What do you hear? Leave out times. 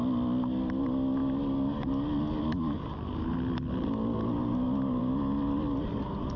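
Dirt bike engine heard close up from the bike itself while riding a rough trail, its note rising and falling with the throttle and dropping away briefly several times. Scattered sharp clicks and knocks run through it.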